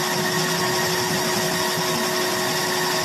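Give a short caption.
ComMarker B4 fiber laser engraver rastering a dithered photo onto a metal card: a steady buzzing whine from the scanning head over a constant hiss.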